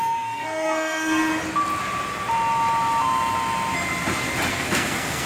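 KAI CC 201 diesel-electric locomotive sounding a short horn blast about half a second in, then the steady rumble of the locomotive and its passenger coaches rolling past, with wheel clatter over the rail joints.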